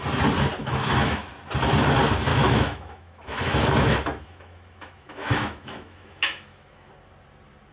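Sliding window rolling in its track as it is pushed open and shut in several long scraping strokes, ending with a sharp click of the latch.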